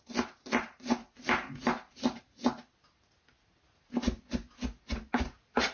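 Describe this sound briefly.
Kitchen knife cutting on a bamboo cutting board.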